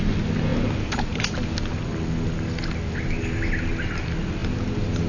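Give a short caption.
A walk-the-dog topwater lure worked across calm water.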